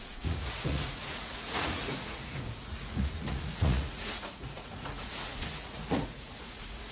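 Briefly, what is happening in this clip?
Unpacking noises from a cardboard box: thumps, knocks and scrapes of cardboard and polystyrene foam packing being pulled out and set down, with plastic wrapping rustling.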